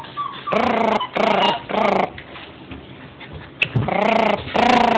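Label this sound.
dog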